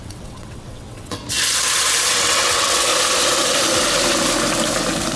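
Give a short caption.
Cooked carioca beans in their broth poured into hot oil and browned garlic in a stainless steel pot.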